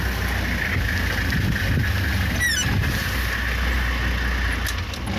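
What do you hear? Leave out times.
Open safari vehicle's engine idling with a steady low hum.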